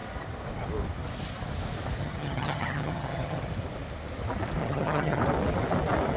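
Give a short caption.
Small surf breaking and washing up a sand beach, with wind buffeting the microphone.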